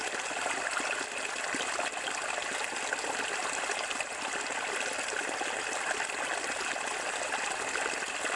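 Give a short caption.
Shallow creek flowing over a stony bed, a steady, even rush of running water.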